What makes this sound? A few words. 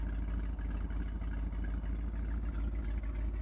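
truck engine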